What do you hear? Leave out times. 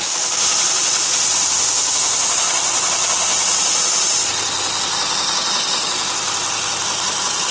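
Robert Sorby ProEdge belt sharpener running steadily.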